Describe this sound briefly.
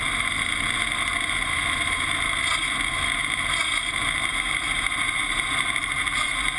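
Timberjack 201 skidder's engine running steadily under load while the skidder tows a crawler tractor, heard up close beside its exhaust stack.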